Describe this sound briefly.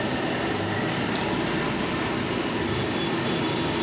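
Oil sizzling steadily in an iron kadai as burger buns deep-fry, over a gas burner running beneath.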